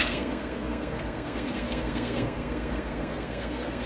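Small plastic model-kit parts being handled and fitted together: a short scraping rub right at the start, then faint rubbing and handling noise.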